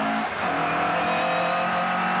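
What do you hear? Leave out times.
Mk1 Ford Escort rally car driven flat out: its engine revs hard, the pitch falling as the driver lifts or brakes and climbing again under acceleration, several times over, while the tyres squeal through the slides.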